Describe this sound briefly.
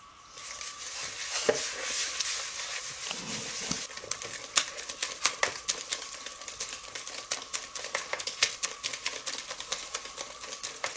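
Wire whisk beating eggs and sugar in a bowl by hand.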